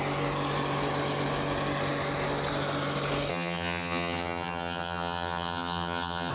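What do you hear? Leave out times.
Small electric water pump motor running with a steady hum.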